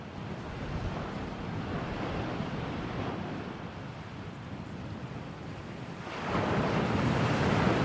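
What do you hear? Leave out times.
Rushing nature-sound noise bed, like surf.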